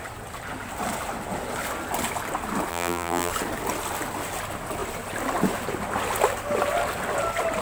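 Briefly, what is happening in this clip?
Floodwater sloshing and splashing around legs wading through it, an uneven run of swishes that carries on throughout.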